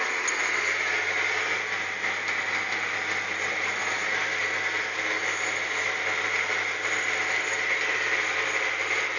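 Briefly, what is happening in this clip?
Tractor engine running steadily under load while pulling a disc, heard from inside the cab, with a steady high whine over the engine.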